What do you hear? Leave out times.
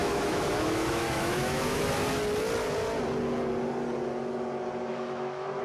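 Two outlaw-class drag cars launching off the line side by side and accelerating hard down the strip, their engines rising steeply in pitch.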